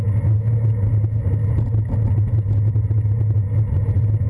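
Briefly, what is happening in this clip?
Loud, steady low rumble of wind buffeting and road vibration picked up by a handlebar-mounted GoPro Hero 2 in its waterproof housing as the bicycle rolls over wet pavement.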